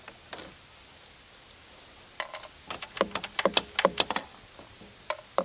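Light metallic clicking and clinking of a socket wrench undoing the 10 mm bolts on a thermostat housing: a quick irregular cluster of clicks in the middle, a few more near the end.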